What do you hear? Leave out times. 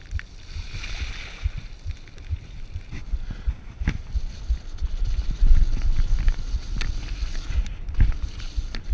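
Mountain bike descending a dirt forest trail at speed: wind rumbling on the microphone, the tyres running over dirt, and a constant run of sharp clicks and rattles from the chain and frame over bumps and roots.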